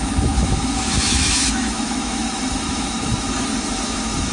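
Steam hissing steadily from the LMS Royal Scot class 4-6-0 steam locomotive 46100 as it stands with steam up, over a low rumble. A louder, sharper gust of hiss comes about a second in and lasts about half a second.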